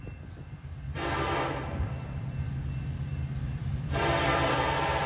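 Diesel locomotive air horn on CN 8925, the leading unit of a Canadian National freight train: one short blast about a second in, then a long blast starting about four seconds in, over the steady low rumble of the approaching locomotives' engines.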